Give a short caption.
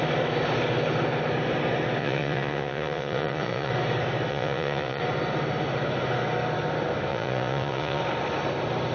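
Four diesel-electric locomotives working hard as they haul a freight train up a curve, a loud steady engine drone with a mix of held tones.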